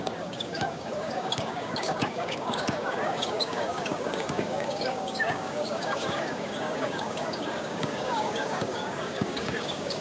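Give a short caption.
A basketball bouncing on a hard outdoor court during play, with several separate thuds. Many voices chatter and call out throughout.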